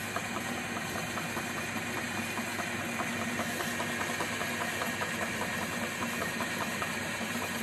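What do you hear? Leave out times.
Electric meat grinder's motor running steadily as it grinds Play-Doh clay through its cutting plate.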